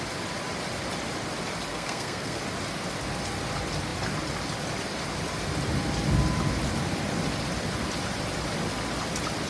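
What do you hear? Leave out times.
Heavy rain falling steadily.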